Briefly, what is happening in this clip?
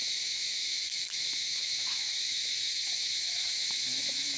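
Steady high-pitched drone of insects, with about half a dozen sharp clicks and knocks scattered through it.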